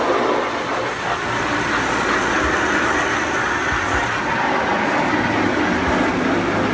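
Automatic car wash heard from inside the car: water and foam spraying against the windshield and body in a steady rushing wash, over the low hum of the wash machinery, with a few dull thumps.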